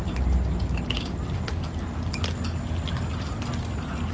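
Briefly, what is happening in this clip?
A group of cats crunching dry kibble: many small, irregular crunches and clicks, over a low rumble.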